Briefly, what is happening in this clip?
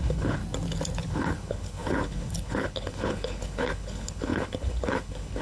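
Chalk being bitten and chewed close to the microphone: a continuous run of sharp, dry crunches.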